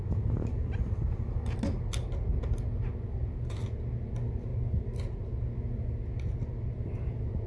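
Screwdriver straining at a very tight feed-dog screw on a Juki DDL-5550 industrial sewing machine: a few faint metal clicks and scrapes over a low steady hum.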